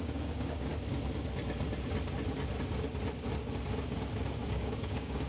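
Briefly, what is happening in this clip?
Dirt modified race car's V8 engine idling loud and steady.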